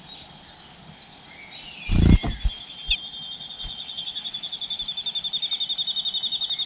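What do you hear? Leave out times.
Outdoor nature ambience.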